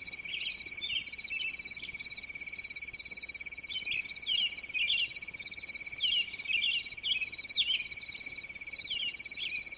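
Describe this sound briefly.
Insect chorus.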